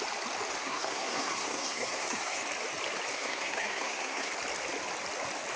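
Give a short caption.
Spring-fed stream flowing over stones and out of a small concrete channel: a steady rushing babble of water.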